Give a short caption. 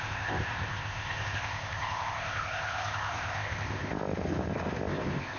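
Kubota L3608 tractor's diesel engine running steadily under load as its rear rotary tiller churns the soil.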